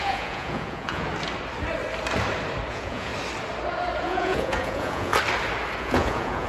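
Ice hockey play: skates scraping the ice, with sticks and puck clacking and two sharp cracks a little under a second apart near the end.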